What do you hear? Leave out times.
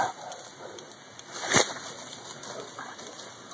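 Rustling and crackling of dry leaf litter and brush as a Saint Bernard and a person on foot move through woodland undergrowth.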